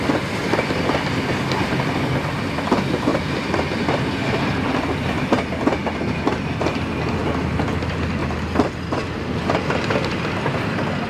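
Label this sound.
steam train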